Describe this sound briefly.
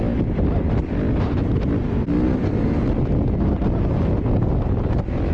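Kawasaki KX450 dirt bike's single-cylinder four-stroke engine running while riding, its pitch wavering up and down with the throttle, under heavy wind buffeting on the microphone.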